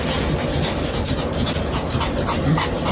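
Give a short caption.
A dog eating from a hand.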